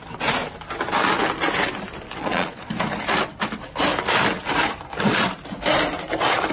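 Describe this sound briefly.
Ice cubes crunching and clattering in a plastic kiddie pool as a husky paws and steps through them, in irregular bursts.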